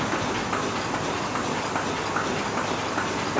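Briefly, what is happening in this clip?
Bobst Ambition folder-gluer running: a steady mechanical clatter of its belts and rollers, with fine repeated ticks over a constant hiss.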